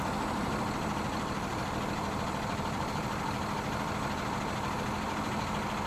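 Steady city traffic noise with a constant low engine hum, unbroken throughout.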